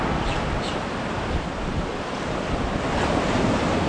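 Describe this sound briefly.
Surf breaking on the shore, with wind buffeting the microphone.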